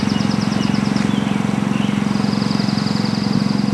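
A steady low motor hum with a fast, even pulse, like a small engine running, with a bird's high rapid trills of short repeated notes over it, one at the start and a longer one past the middle.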